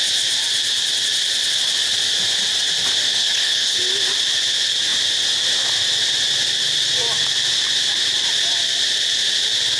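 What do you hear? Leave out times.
Steady, high-pitched insect chorus: an even shrill drone with no breaks or changes.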